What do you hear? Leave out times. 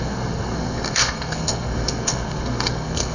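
Plastic pieces of a stickerless V-Cube 4 puzzle cube clicking as it is handled and reassembled by hand: scattered irregular clicks.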